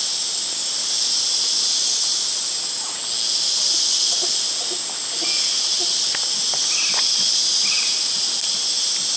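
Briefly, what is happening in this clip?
Rainforest insects droning steadily in a high, pulsing chorus.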